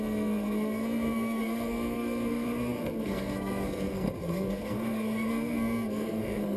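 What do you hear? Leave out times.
BMW E36 rally car engine at race pace, heard from inside the stripped cabin. The engine note holds high and drops sharply several times before climbing again, as the revs fall on gear changes and lifts.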